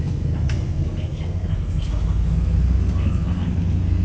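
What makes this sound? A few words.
vehicle engine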